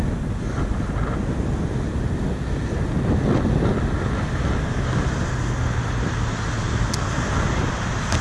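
Wind buffeting the microphone as a steady low rumble, with a couple of brief clicks near the end.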